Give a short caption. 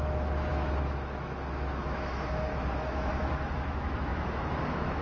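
Airbus A380-861 jet engines, four Engine Alliance GP7200 turbofans, running at taxi power: a steady jet rumble with a whine.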